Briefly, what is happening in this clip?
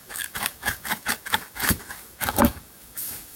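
Hand-tool woodworking.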